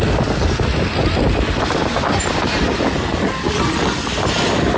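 Vehicle driving over a rough road: a steady low rumble with rapid, irregular rattles and knocks.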